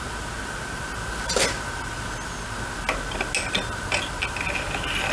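Small metal clicks and ticks from a winch motor's brush end cap being worked onto its housing while the brushes are held back: one click about one and a half seconds in, then a quick cluster of sharp ticks a second later, over a faint steady hum.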